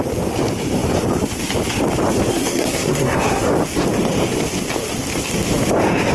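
Wind buffeting the microphone of a camera worn by a skier moving downhill fast: a loud, uneven rumbling rush with no let-up.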